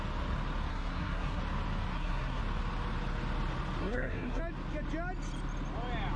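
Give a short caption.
Idling diesel semi-truck engine, a steady low rumble.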